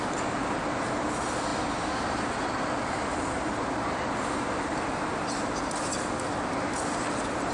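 Steady hum and rush of an ice arena's air-handling machinery. A few faint scrapes of skate blades on the ice come about five and a half to six and a half seconds in.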